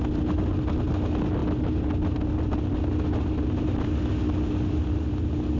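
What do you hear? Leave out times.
Boat motor running steadily at cruising speed, a constant drone with a strong humming tone over a low rumble.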